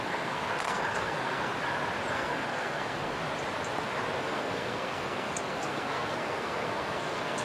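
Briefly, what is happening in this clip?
Steady background hiss.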